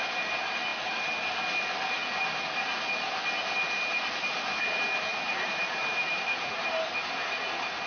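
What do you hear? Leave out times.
O gauge model freight trains running on metal track: a steady rolling rumble of wheels with a steady high whine over it.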